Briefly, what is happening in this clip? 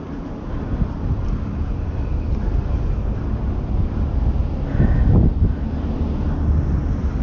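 Wind buffeting the microphone of a camera riding on a moving bicycle, a steady low rumble, with street traffic noise beneath.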